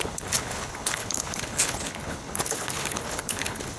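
Dry, dead pine twigs being snapped off a fallen branch by hand for kindling: a string of sharp, irregular cracks and snaps.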